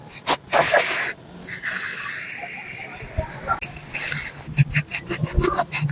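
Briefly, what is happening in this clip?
Aerosol spray-paint can hissing as red paint is sprayed onto a meat grinder body.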